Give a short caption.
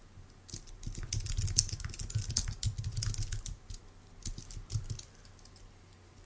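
Typing on a computer keyboard: quick runs of key clicks in bursts, with short pauses, and dull thumps through the desk.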